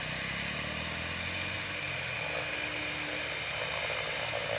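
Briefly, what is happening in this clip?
De Havilland Canada DHC-6 Twin Otter's twin turboprop engines as the plane rolls down the runway and taxis in.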